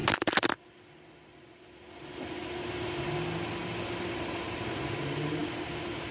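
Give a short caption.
A car engine idling, heard from inside the car.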